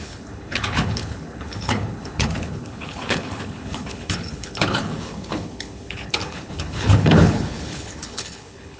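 Irregular clicks, knocks and rattles of a metal shed door and its lock being handled, with one heavier thump about seven seconds in.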